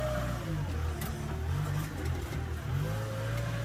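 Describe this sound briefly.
JCB 3DX backhoe loader's diesel engine running, heard from inside the cab, with a thin steady whine above the engine note.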